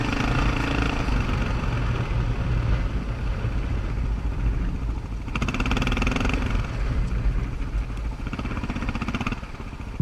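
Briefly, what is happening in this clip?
Motorcycle engine running steadily while riding over a rough dirt trail.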